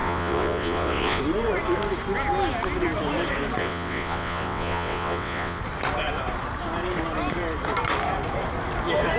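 Voices of players chatting on and around the softball field, too indistinct to make out, with a few sharp knocks and clicks later on.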